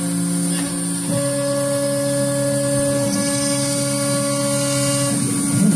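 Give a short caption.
CNC router milling with a small end mill: the spindle runs at a steady high whine.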